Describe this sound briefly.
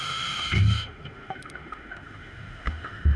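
Underwater sound of a scuba diver breathing through a regulator.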